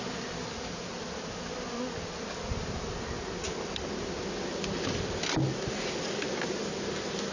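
Honey bees buzzing steadily around a bee vacuum bucket as it is lowered into a wooden hive box, with scattered small knocks and one louder thump about five and a half seconds in as the bucket is set down against the wood.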